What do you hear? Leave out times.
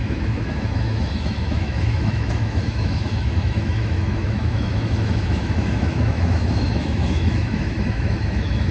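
Freight train rolling past, a continuous low rumble of wheels on rail that slowly grows louder.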